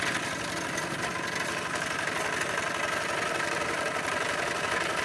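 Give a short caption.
Old Kubota walk-behind hand tractor's single-cylinder diesel engine running steadily under load as its cage wheels drag through a flooded rice paddy, levelling the mud.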